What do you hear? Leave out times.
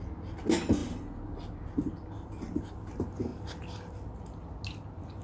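German Shepherd puppies drinking from a stainless steel water bowl: scattered lapping and sharp knocks against the metal bowl.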